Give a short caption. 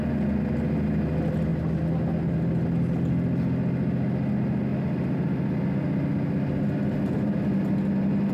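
Mercedes-Benz Citaro Facelift city bus's rear-mounted diesel engine idling at standstill.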